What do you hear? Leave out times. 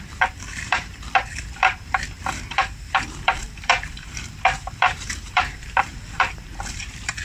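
Water buffalo grazing, tearing off mouthfuls of grass.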